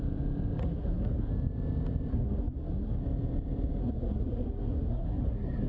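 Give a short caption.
2009 Kawasaki Ninja 250R's parallel-twin engine running under way.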